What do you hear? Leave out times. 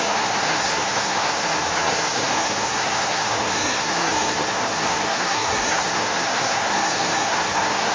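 Steady rushing noise of a Link light rail train running at speed, heard from inside the car, with no breaks or separate events.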